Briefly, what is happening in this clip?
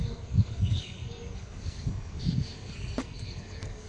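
Small birds chirping in short notes and brief falling calls, over irregular low bumps and rumble on the phone microphone.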